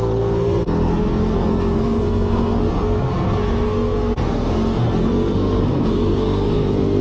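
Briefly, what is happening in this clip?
2011 Honda Rancher 420 ATV's single-cylinder engine running as it rides a dirt trail, heard close up from the handlebars.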